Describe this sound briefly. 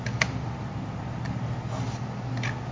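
A few light, scattered ticks of a gloved fingertip tapping and swiping on an iPhone's glass screen, over a steady low hum.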